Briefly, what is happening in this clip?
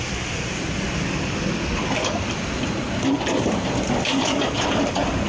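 Kobelco SK210 hydraulic excavator's diesel engine running steadily as the machine swings.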